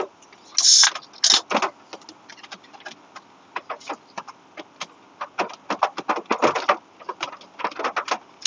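A Diet Pepsi aluminium can being pulled open: a short hiss of escaping gas about a second in, then a sharp click of the tab. After it come scattered light ticks and taps.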